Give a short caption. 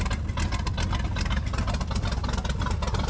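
1929 Ford Model A rat rod's 305 V8 engine on twin carburettors, idling steadily.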